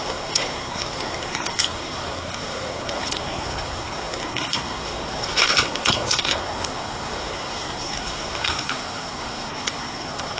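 Light clicks and rattles of wires and plastic connectors being handled in a motorcycle headlamp bowl, with a quick run of sharper clicks about six seconds in and two more near nine seconds.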